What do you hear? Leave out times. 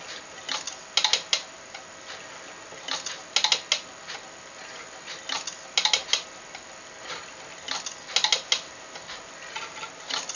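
Homemade telecine stepping Panascope 8 film through frame by frame.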